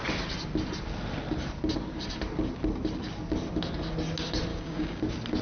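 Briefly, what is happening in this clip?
Marker pen writing on a whiteboard: short, irregular scratching strokes as words are written out letter by letter.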